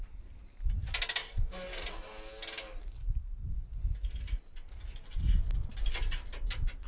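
Spring-rewind fuel hose reel paying out as the hose is pulled off it, its ratchet clicking so fast it runs into a buzz about a half to two and a half seconds in, with fainter clicks and low thuds after.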